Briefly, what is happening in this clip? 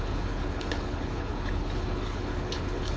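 Steady low machinery drone with a constant hum, over which a few faint metallic clicks come as a screwdriver is worked between the strands of a steel wire rope being spliced.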